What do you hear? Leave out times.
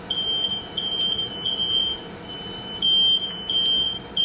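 Smoke alarm going off in repeated high-pitched beeps, set off by the potstickers frying and steaming in the pan.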